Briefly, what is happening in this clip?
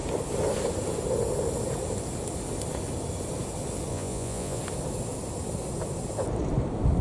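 A newly lit wood-and-paper fire in a steel rocket stove hissing steadily, with a few faint crackles.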